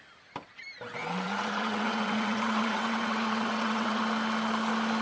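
Electric blender switched on about a second in, its motor quickly spinning up to a steady high whirring hum as it blends the dressing ingredients. A short click comes just before it starts.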